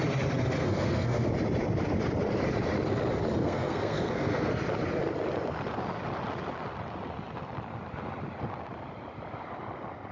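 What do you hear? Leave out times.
Twin-engine KLM jetliner passing low overhead on approach to land with its landing gear down.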